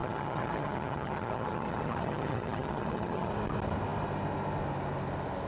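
Yamaha Sniper 150's single-cylinder engine running at cruising speed, with steady wind and road noise, heard through a helmet-mounted action-camera microphone with the visor open. The engine note drops slightly midway as the bike slows.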